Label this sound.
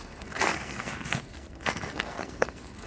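footsteps in snow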